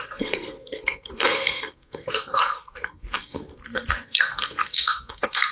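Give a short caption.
Close-miked biting and chewing of a cream-filled macaron: crisp crunches of the shell in irregular clusters of sharp clicks.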